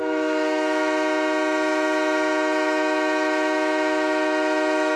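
Ice hockey arena goal horn sounding one long, steady chord of several notes for about five seconds, changing to a slightly different, wavering tone near the end.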